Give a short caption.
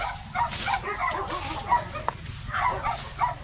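Short, repeated animal calls that keep up through the whole stretch, with scattered clicks.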